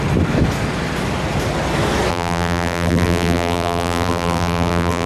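Road traffic on a multi-lane highway: a steady rumble of cars and vans, with a few short knocks near the start and about three seconds in.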